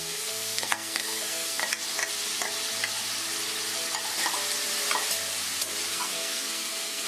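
Chopped spinach sizzling in hot oil in a nonstick kadhai, with a plastic spatula scraping and tapping against the bowl and pan as the leaves go in and are stirred. A steady hiss of frying runs under a string of short irregular taps.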